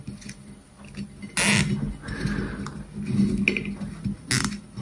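Electrical tape being pulled off the roll and wound around a T-piece joint on thin irrigation tubing: a short loud rip about one and a half seconds in, another shortly before the end, with quieter rustling and handling between.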